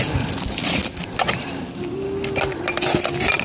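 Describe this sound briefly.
Hands working an aluminium solar-mount flashing plate and its standoff post over asphalt shingles: irregular scraping and crinkling with many sharp metal clicks.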